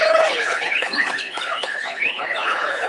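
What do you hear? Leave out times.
White-rumped shama singing: a fast run of varied whistled notes, pitch glides and sharp chips.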